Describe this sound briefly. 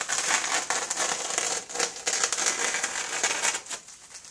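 Bubble wrap crinkling and crackling with many small snaps as it is handled and pulled open by hand.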